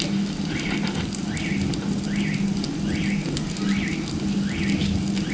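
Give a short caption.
Fire burning inside a microwave oven, with faint scattered crackles and pops.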